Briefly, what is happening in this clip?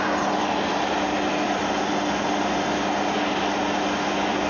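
Router in a router table running at full speed.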